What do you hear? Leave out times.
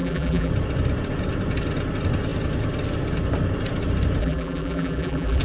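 Sailboat's auxiliary engine running steadily at idle during docking, a low rumble, with a few faint clicks.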